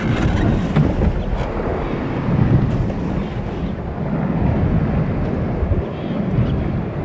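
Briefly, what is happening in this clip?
Choppy sea washing and splashing around a small wooden boat and against a rock, with wind buffeting the microphone.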